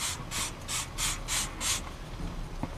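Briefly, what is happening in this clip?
Trigger spray bottle of plastic cleaner squirted over and over onto a floor liner.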